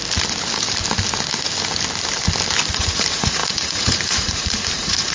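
Wood fire crackling: a steady scatter of irregular sharp pops and snaps over a faint hiss, with one louder snap about three-quarters of the way through.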